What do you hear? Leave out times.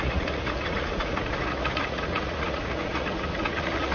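Traditional Nepali water mill (ghatta) running.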